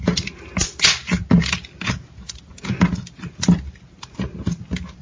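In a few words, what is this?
slime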